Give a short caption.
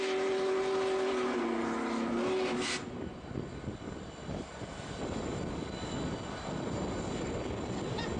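Union Pacific Big Boy 4014 steam locomotive's whistle blowing long blasts, several tones sounding together as one chord.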